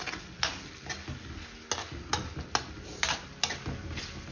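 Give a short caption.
A metal spoon stirs chunks of potato, onion and tomato frying in oil in a metal pan.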